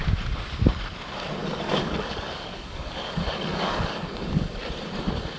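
Wind buffeting an action camera's microphone with irregular low thumps, over the steady hiss of skis sliding on groomed snow during a downhill run.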